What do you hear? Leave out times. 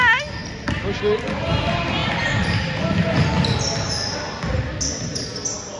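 Basketball game in a gym: the ball bouncing on the hardwood court, sneakers squeaking in short high chirps, and voices of players and spectators echoing through the hall.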